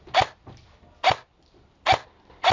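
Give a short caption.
Ares Amoeba AM-013 electric airsoft rifle firing seven single semi-auto shots, each a short sharp crack.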